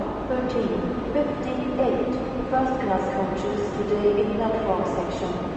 Frankfurt (Main) Hauptbahnhof, Gleis - 3. April 2020, Gleis 9
The recording starts with a walk through a tunnel that connects the platforms. A man whistles to signal that I should move aside for the proper physical distance. He stresses his whistle with a gesture. On platform 9 a train is leaving. Nearly noone boarded. A train to Kiel is announced that I took since November several times at that day. I never made a recording. But the train was always packed. A lot of people were leaving, even more boarding. Today I saw perhaps ten people leaving the train, 15 people boarding, all rather young. The doors of the train are beeping as if this could help to get customers. An anouncement is made that people should take a certain distance to each other. The train to Kiel is leaving with a short delay. The sound of the engine is quite different from older ICEs. A walk through the main hall to a book shop marks the end of this recording.